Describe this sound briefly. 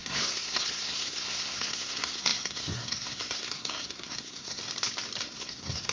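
Homemade teriyaki sauce bubbling in a large pan on the stove while a spatula stirs it, scraping and clicking against the pan with a few duller knocks.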